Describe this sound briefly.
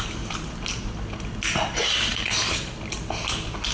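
Close-miked chewing of a thick mouthful of salmon.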